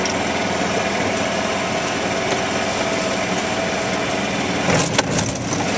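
Golf cart running steadily at about 12 mph on a wet path, its drive making a constant hum. A few short knocks come near the end.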